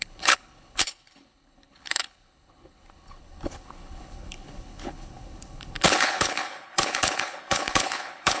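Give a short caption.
CZ Scorpion EVO 3 9mm pistol fired in rapid semi-automatic strings.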